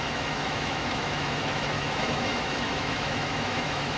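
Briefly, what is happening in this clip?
Colchester centre lathe running steadily: a constant motor and gearbox hum as the spindle turns the work between centres.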